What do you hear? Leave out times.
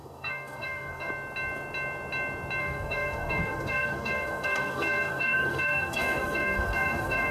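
Railroad grade-crossing warning bell ringing with rapid, even strokes.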